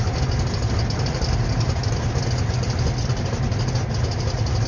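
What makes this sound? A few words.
race car engine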